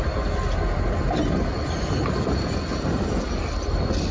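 Diesel locomotive running light, rolling slowly past at close range with a steady low rumble. The wheels give short squeals about a second in and again about two seconds in.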